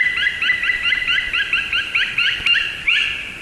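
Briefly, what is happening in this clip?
Black woodpecker giving its loud 'kwee-kwee-kwee' call.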